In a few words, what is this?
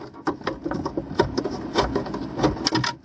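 power driver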